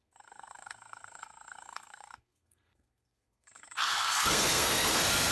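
A 6,000 kV brushless motor spins a small 3D-printed Roots blower in two short bursts. The first is a moderate run of about two seconds with a steady whine. After a pause comes a much louder full-speed burst of about two seconds, fast enough to fling the grease out of the blower, and it cuts off suddenly.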